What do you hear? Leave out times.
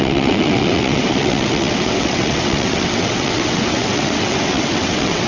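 Steady rush of a fast-flowing river swollen with new floodwater.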